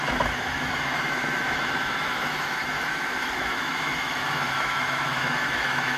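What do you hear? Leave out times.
iRobot Roomba 770 robot vacuum running.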